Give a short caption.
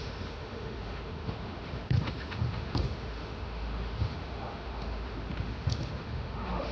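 A football being kicked during a five-a-side game: several sharp thuds of boot on ball.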